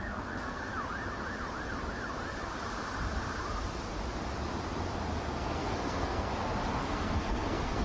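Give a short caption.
Emergency-vehicle sirens over road traffic.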